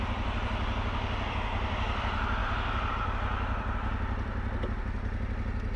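Yamaha Ténéré 700's parallel-twin engine running steadily at idle. A broader rushing noise swells and fades about halfway through.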